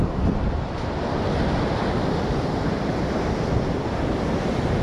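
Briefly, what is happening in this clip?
Ocean surf washing onto a sandy beach, a steady rush of breaking waves, with wind buffeting the microphone.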